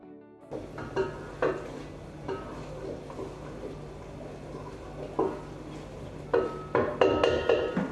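Wooden spatula stirring a bubbling onion-and-spice mixture in a stainless steel pot, scraping and knocking against the pot several times, more often near the end, over steady sizzling.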